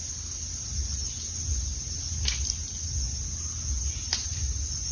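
Steady high hiss and low rumble of background noise, with two faint metallic clicks, about two and a half and four seconds in, as the connecting-rod bearing cap and brass are handled.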